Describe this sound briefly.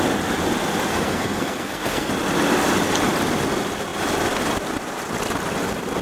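Sailing yacht under motor: the engine's steady drone under wind buffeting the microphone and water rushing past the hull.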